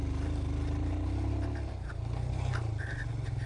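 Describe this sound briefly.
Royal Enfield Himalayan's single-cylinder engine running steadily as the motorcycle rides slowly up a dirt track, its note shifting slightly now and then.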